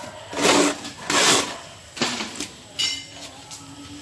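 A plastering tool scraping across cement plaster in about four short rasping strokes, followed by a brief metallic clink about three seconds in.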